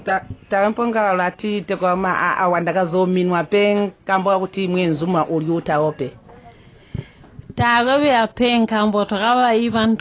We are at Intale fishing camp at Binga harbour with Mugande, Zubo’s project manager. It’s not very often that the fishing rig is harboured here. We take the opportunity to visit the rig and the two members of the Bbindawuko Banakazi Coop who are fishing on the Lake over this month, Violet Mwinde and Lucie Mungombe. Once Mugande is done with the interview, the two women are keen to take the mic in their own hands and spontaneously record interviews with each other on their working experience as women fishing team on Lake Kariba. (Bbindawuko Banakazi means business women in the local language ChiTonga)
find the complete set of recordings including summary translations in English archived here:
11 October, ~16:00